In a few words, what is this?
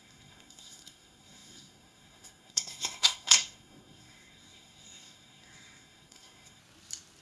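steel dishes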